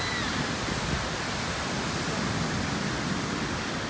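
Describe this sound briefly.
Steady rushing wind noise.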